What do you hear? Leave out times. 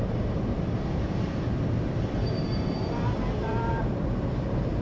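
Diesel engine of a CC 206 diesel-electric locomotive running with a steady deep rumble as the locomotive moves slowly up to the carriages to be coupled on. Voices are heard over the rumble.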